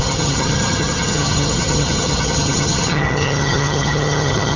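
CNC lathe drilling into a spinning bar: a steady mechanical whir of spindle and cut, with a spade drill. About three seconds in comes a short low thump, and after it, with an indexable square insert drill cutting, a steady high whine joins the noise.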